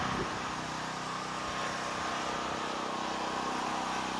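Generator engine running steadily under load while powering the house during an outage.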